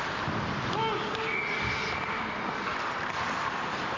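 Ice hockey game play heard from the goal net: a constant hiss and scrape of skates on the ice, with stick and puck clacks and a sharp crack near the end.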